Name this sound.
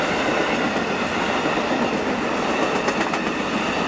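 passenger train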